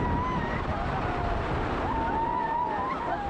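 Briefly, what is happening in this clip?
Steady, loud rush of water noise, with people's voices calling faintly over it.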